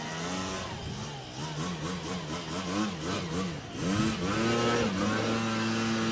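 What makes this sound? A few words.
leaf blower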